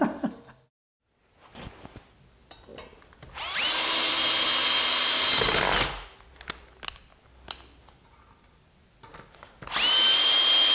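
Cordless drill running in two bursts of about two and a half seconds each, at a steady high pitch, working at the end of a copper-tube brace on a brick wall. Small clicks and knocks come between the two runs.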